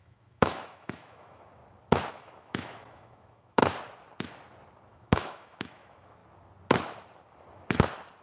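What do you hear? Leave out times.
A 200 gram consumer firework cake firing shot after shot.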